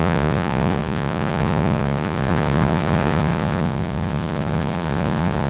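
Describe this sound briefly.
Torrential thunderstorm rain pouring down in a steady hiss, heard from inside a car.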